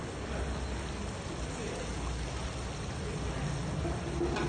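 Broth bubbling and sizzling in a giant plov cauldron under a layer of rice, a steady hiss, with one sharp clink about four and a half seconds in.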